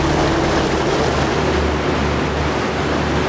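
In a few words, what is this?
water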